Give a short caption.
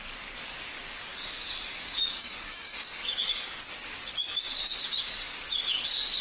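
Birds chirping in short, high, irregular calls over a steady hiss.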